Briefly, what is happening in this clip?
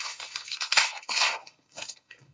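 Crinkling and rustling of trading-card packaging handled by hand: a few light clicks.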